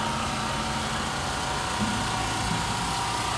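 Engine idling steadily, a low even hum with a faint steady whine above it.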